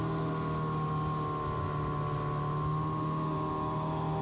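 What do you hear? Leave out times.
Mariner 15 hp outboard motor running steadily, pushing the boat along.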